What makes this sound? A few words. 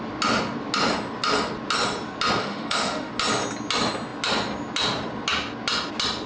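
hammer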